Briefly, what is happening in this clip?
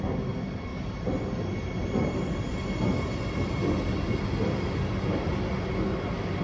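SBB RABe 502 Bombardier double-deck electric train pulling out along the platform, its wheels and running gear rumbling a little louder over time while its traction motors give a whine that rises in pitch as it picks up speed.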